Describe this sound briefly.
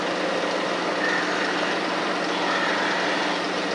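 Engines running steadily at idle: an even, low hum with a constant drone under it.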